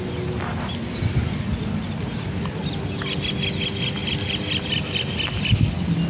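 Outdoor ambience with a steady low rumble. About halfway through, an animal gives a rapid run of high chirps, roughly six a second, for about two seconds.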